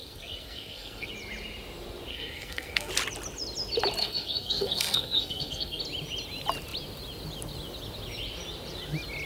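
Small songbirds chirping and trilling, with a quick run of trills in the middle, and a few short water splashes from a hooked bream thrashing at the surface.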